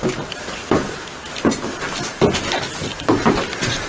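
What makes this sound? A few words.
knocks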